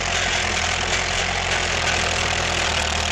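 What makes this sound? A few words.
skid steer engine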